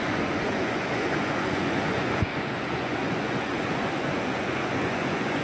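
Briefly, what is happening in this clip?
River rapids rushing steadily, a continuous noise of whitewater pouring over rocks and a weir.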